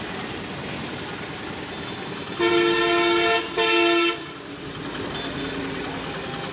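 A vehicle horn honks twice about two and a half seconds in, a long blast then a shorter one, over steady street traffic noise; another honk starts right at the end.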